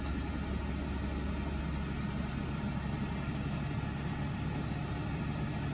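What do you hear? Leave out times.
Freightliner Classic log truck's diesel engine running under way, heard from inside the cab as a steady low drone with road noise from the wet pavement.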